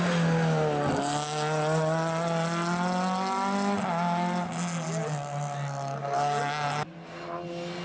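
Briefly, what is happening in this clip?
Race cars' engines revving hard up a hillclimb course, their pitch climbing and dropping with each gear change. Several cars are heard in turn, with abrupt cuts between them.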